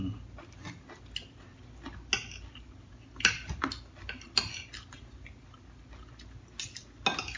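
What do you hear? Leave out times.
Metal spoons and forks clinking against bowls at irregular intervals, with quiet chewing between the clinks.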